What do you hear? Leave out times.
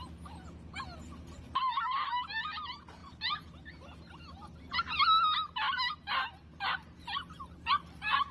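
A litter of English coonhound puppies whining and yipping in short, high, wavering cries.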